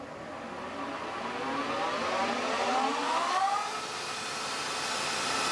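Clausing Metosa engine lathe's headstock spinning up toward 2000 RPM in its top speed range (C3, motor on high): a gear whine rising in pitch over about four seconds, holding steady, then falling away about five and a half seconds in.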